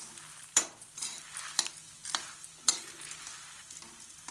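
Flat metal spatula stirring and scraping dry-roasting coriander seeds, dals, sesame seeds and dried red chillies around a metal kadai, the seeds rattling. A series of sharp, irregular scrapes, the loudest about a second in.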